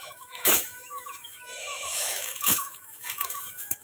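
Footsteps pushing through dry grass and brush, crunching and rustling, with a few sharp snaps of dry twigs and stems, the loudest two about two seconds apart.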